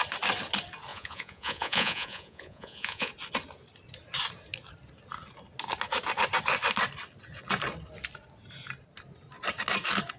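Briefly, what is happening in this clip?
Raw prawns being peeled by hand.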